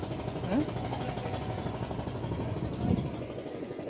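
Boat's diesel engine running steadily with a rapid, even knocking rhythm, heard from on board. Brief voice sounds cut through it about a second in and again near the end.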